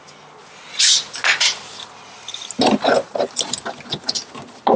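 Gloved hands handling small parts against a truck's plastic wheel-well liner: a brief rustle about a second in, then scattered clicks and scrapes in the second half.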